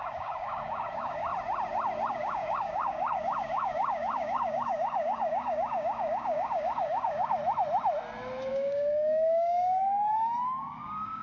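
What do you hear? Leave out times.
Emergency vehicle sirens cycling through their modes.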